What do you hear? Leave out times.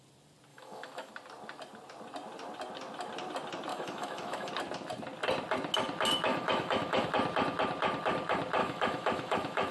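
Kubota 508cc single-cylinder diesel stationary engine being hand-cranked from cold: it winds up with a rising whir.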